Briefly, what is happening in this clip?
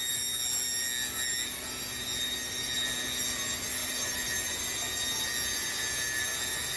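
Biesse Rover A CNC boring and routing centre running, a steady high-pitched whine of several tones over machine noise.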